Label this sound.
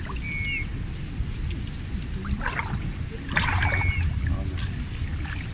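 water splash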